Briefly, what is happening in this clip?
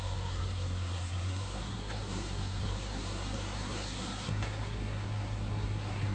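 Diesel engine of a long-reach Hitachi ZX120 excavator running steadily with a deep hum as the boom digs mud.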